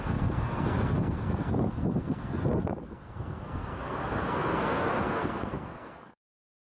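Wind buffeting a phone microphone in gusts, with a couple of sharp knocks about two and a half seconds in. It is followed by a smoother rushing noise that swells and then fades, and the sound cuts off abruptly about a second before the end.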